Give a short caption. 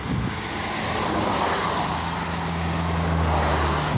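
Road traffic: several vehicles pass one after another, each swelling and fading.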